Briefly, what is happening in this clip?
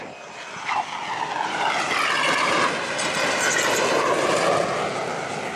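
The F-35C's single F135 turbofan builds from a distant roar as the jet lands on the carrier and catches the arresting wire.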